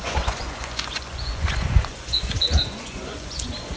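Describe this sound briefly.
Footsteps crunching on a gravel path, uneven and irregular, over a low outdoor rumble. A few short, faint bird chirps come now and then.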